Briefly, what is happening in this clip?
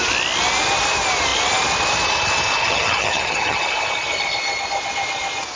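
Pneumatic nail gun firing a string of sharp shots, about ten, at irregular intervals while the cupboard is nailed together.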